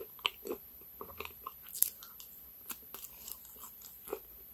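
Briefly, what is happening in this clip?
Close-miked eating sounds: a fork clicking, wet chewing of soft cake, and sharp crunches, likely from bites of a caramelized nut tart.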